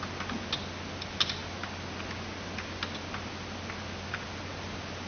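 Keys being pressed on a Macintosh SE keyboard: irregular, scattered key clicks, with a louder one about a second in and another near the end.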